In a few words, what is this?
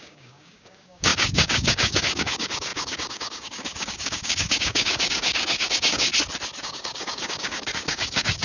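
shoe brush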